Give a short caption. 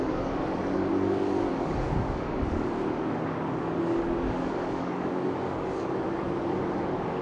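A steady, low mechanical drone of distant outdoor ambience.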